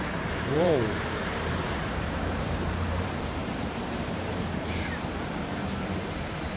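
Town street ambience: steady traffic noise with a car driving past, its low engine hum swelling in the middle. About half a second in comes one short call that rises and then falls in pitch, and near the end a few sharp knocks.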